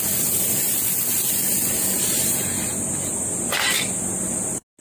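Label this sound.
hose water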